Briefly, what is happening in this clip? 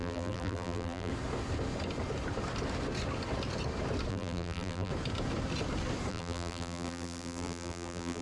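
Caterpillar 335 excavator working.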